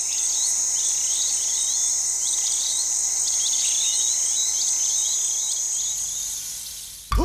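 Steady high-pitched insect trill with short chirping calls repeating about once or twice a second, fading out about six and a half seconds in. Near the end a sudden loud deep boom with a falling tone breaks in.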